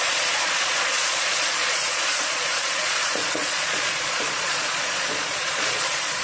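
Onions and tomato paste sizzling steadily in hot oil in an aluminium pan while being stirred with a wooden spatula, with two light knocks from the spatula about halfway through. This is the onion-tomato masala base frying.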